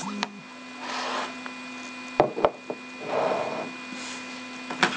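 Handling noise from a camera being moved about and set back down on a desk: soft rustles and scrapes, a few sharp clicks near the middle and a louder click about five seconds in. A steady electrical hum runs underneath.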